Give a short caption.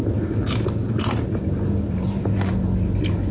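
People chewing chicken wings and pizza close to the microphone.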